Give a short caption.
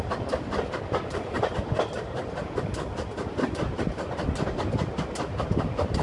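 Steam train heard from an open carriage window while riding behind the locomotive: a steady clickety-clack of carriage wheels over rail joints, mixed with rapid beats and rumble from the working locomotive ahead.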